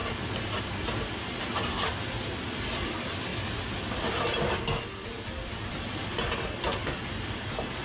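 Shredded red cabbage sizzling as it fries down in a frying pan, turned with metal tongs that click and scrape against the pan now and then. The liquid has almost cooked off and the cabbage is starting to stick and caramelise.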